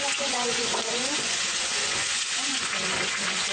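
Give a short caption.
Freshly added pumpkin pieces sizzling in hot oil in an iron karahi, a steady loud hiss of frying.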